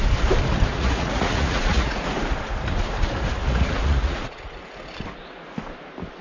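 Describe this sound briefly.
Mountain bike riding down a rocky singletrack: wind buffeting the camera microphone and tyres rolling over dirt and stones, with knocks and rattles from the bike.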